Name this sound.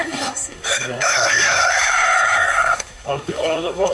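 rooster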